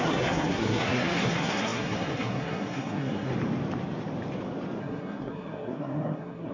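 Rumble of a tower block collapsing in a controlled implosion, fading steadily over several seconds as the debris settles.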